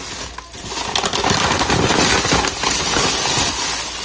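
Thin plastic shopping bag rustling and crinkling as hands rummage inside it and pull out a plastic-wrapped package of chicken, a dense run of small crackles throughout.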